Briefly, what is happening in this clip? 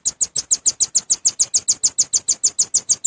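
Velvet-fronted nuthatch lure call.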